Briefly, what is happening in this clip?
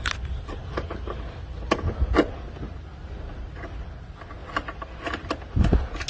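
Hand tool and bolts clicking and knocking as fasteners along the engine-bay cowl are undone, over a low steady rumble.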